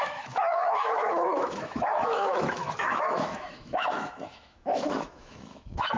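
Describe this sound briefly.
Dogs barking, yipping and whining almost without pause as a German Shepherd and a small red dog scuffle by a parked car.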